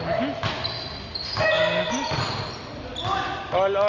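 Indoor basketball game: the ball bouncing on the court, short high squeaks of sneakers, and players calling out, with a shout of "oh, oh, oh" near the end.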